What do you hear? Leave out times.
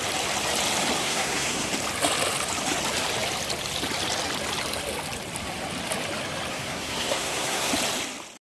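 Shallow sea water lapping and trickling over flat shoreline rocks, a steady wash with a few louder surges.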